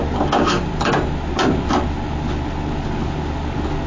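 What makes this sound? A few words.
screwdriver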